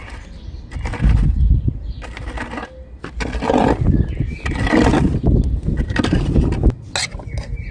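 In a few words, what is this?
ember raking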